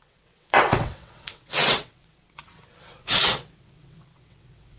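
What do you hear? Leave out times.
Cordless drill pre-drilling a pilot hole in a wooden gunstock.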